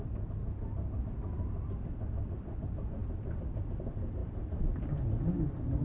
Brussels National Airport, just before flying with delay to Lyon.
à laéroport de Zaventem, avant de prendre mon vol qui avait du retard.
Steenokkerzeel, Belgium, November 2010